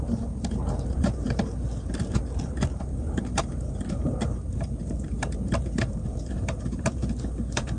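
Hand screwdriver turning a screw into the particleboard side panel of a flat-pack cubby: a run of small, irregular metallic clicks and ticks as the screw is driven, over a steady low hum.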